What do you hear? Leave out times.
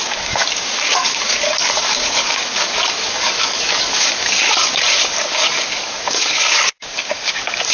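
Hands rubbing and turning a whole raw chicken with garlic, shallots and herbs in a metal bowl: irregular rubbing and clicking, with pieces knocking against the bowl.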